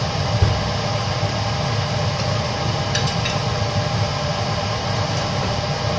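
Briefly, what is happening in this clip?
Steady mechanical whir and hum of kitchen appliance noise, with a covered pan of spice masala cooking on the hob beneath it; a few faint clicks.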